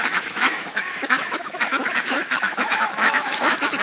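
A flock of domestic ducks quacking as they feed, many short calls overlapping one another.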